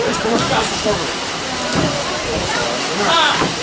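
Indistinct voices of footballers and onlookers calling and talking on the pitch, in short scattered bursts over a steady rushing background noise.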